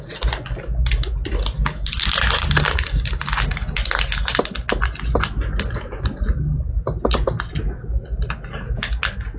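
Trading cards being handled, with many small clicks and snaps, and a card pack wrapper crinkling. The crinkling is loudest for about a second, starting roughly one and a half seconds in.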